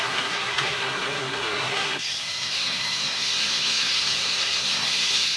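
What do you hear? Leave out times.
Combine harvester running as it works through standing corn: a steady machine noise with a constant whine.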